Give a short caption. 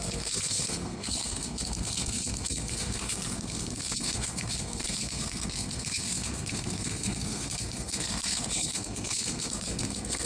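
Shiny metallic colour paper crinkling faintly in the fingers as it is rolled and folded into a small paper rose, a run of small irregular crackles.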